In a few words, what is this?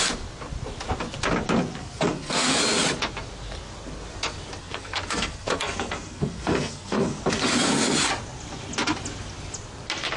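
cordless drill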